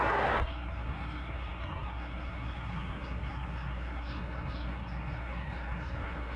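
Air-band radio hiss at the tail of a tower transmission, cutting off abruptly about half a second in. After it comes faint open-air background: a steady insect chirping, a few high chirps a second, over a faint low hum.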